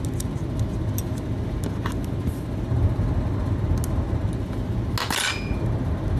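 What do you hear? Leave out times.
Small clicks and taps of hand tools and parts on a phone being put back together.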